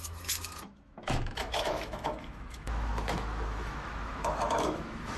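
A door shutting with a single loud knock, then clicks and knocks of a diesel pump nozzle and fuel cap being handled at a truck's fuel tank, over a low steady rumble.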